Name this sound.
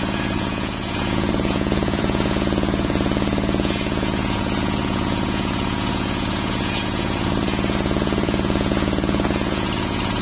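circular saw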